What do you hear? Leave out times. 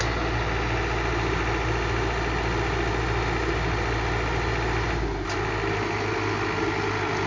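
Komatsu PC71 mini excavator's diesel engine running steadily while the boom and bucket are worked.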